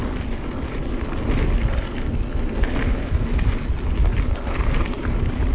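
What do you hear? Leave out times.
Specialized StumpJumper mountain bike being ridden on a dirt trail, heard from a camera riding along: a loud, steady, low rumble with constant small rattles and clicks.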